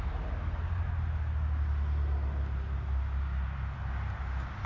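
Low, steady outdoor rumble that swells a little in the middle and eases off, with one faint click near the end.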